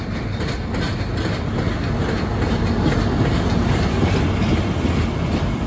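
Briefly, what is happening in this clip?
A set of Finnish Dv12 diesel locomotives rolling along the yard tracks: a low engine and rolling rumble that builds in loudness, with regular clicking of wheels over rail joints.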